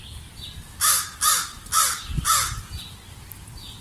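A bird calling four times in quick succession, short harsh calls about half a second apart, with faint chirps of small birds around it.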